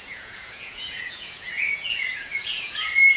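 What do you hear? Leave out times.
Birds chirping and twittering, many short high quick notes overlapping almost without pause.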